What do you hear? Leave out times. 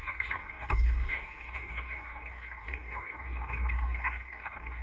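Wind buffeting the microphone and water rushing along a sailboat's hull.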